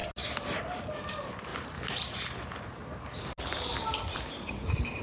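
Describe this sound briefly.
A loud breathy exhale.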